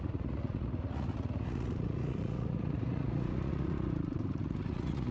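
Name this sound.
dirt bike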